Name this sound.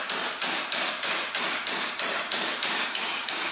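hammer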